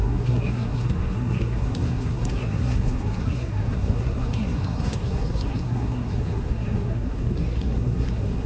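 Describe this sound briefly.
Birds chirping.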